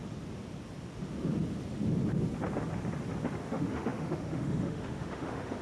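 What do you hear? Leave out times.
Thunder rumbling low in rolling swells from an approaching thunderstorm.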